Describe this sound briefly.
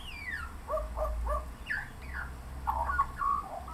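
Australian magpie singing.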